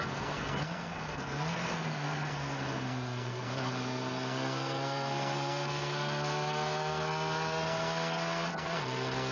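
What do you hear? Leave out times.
Open-wheel race car's engine heard onboard at race pace.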